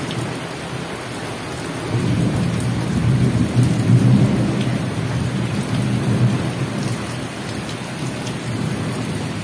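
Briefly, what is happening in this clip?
Steady rain falling on open ground and trees.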